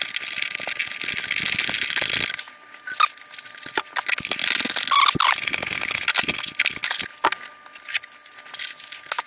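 Sped-up time-lapse audio of hand work on model-aircraft control linkages: light clicks of a screwdriver and small metal clevis hardware, and short high-pitched squeaks, loudest around the middle.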